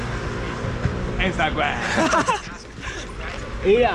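A group of young men's voices shouting and whooping, loudest about halfway through and again at the very end, over a steady low hum.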